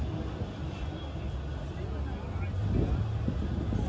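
Deep, steady engine rumble of ships moving on the river, with people talking indistinctly nearby.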